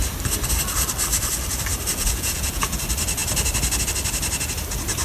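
4B graphite pencil scratching across sketchbook paper in rapid short shading strokes, a steady fine rasp.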